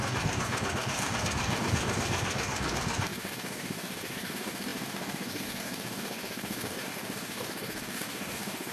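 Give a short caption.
Small engine of an outrigger fishing boat running steadily.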